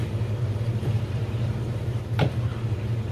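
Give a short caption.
A steady low mechanical hum.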